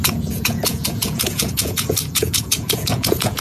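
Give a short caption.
Wooden pestle pounding in a heavy mortar.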